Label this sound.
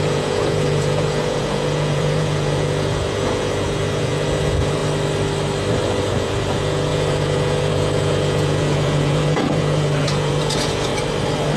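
workbench handling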